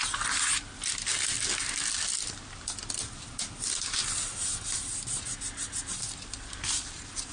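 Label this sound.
paper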